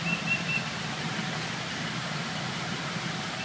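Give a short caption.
A bird calling.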